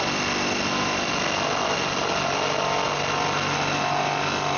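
Cordless impact driver hammering steadily for about five seconds, then stopping. It is running a bolt through a half-inch socket to crush a crush sleeve (rivet nut) into a pickup bed's mounting hole.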